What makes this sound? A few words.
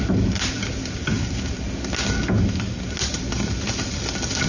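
handling noises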